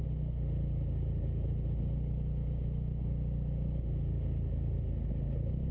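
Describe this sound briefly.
Slalom car engine idling steadily, with four brief throttle blips that raise the pitch and drop straight back.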